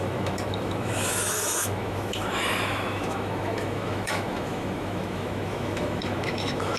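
Metal spoon scraping and clicking against a blood cockle shell, with one sharp tick a little past the middle and light scattered ticks, over a steady low hum. About half a second in there is a short, louder breathy rush, the loudest sound here.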